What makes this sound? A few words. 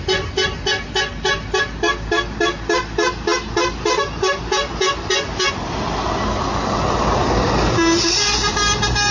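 truck horn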